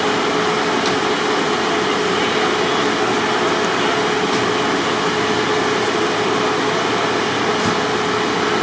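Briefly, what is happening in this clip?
Loud, steady machinery drone with a constant hum and a few faint ticks.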